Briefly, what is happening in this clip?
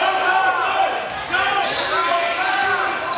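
Basketball game sounds: the ball bouncing on the hardwood court, sneakers squeaking, and players and spectators calling out, all echoing in a large gym.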